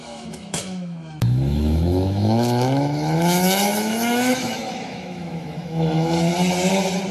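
Infiniti G37's 3.7-litre V6 (VQ37VHR) running through an aftermarket exhaust under hard acceleration. After a quieter second or so it comes in loud, climbing in pitch for about three seconds, then drops and holds a steadier note before rising again near the end.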